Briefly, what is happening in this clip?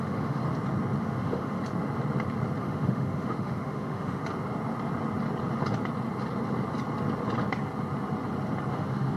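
Steady drone of a car's engine and tyres heard from inside the cabin of the moving car, picked up on a small dictaphone, with a few faint clicks.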